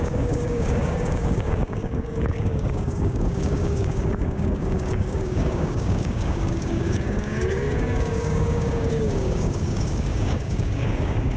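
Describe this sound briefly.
Snowmobile engine running at speed, its pitch rising and falling several times with the throttle, under a steady, heavy rush of noise.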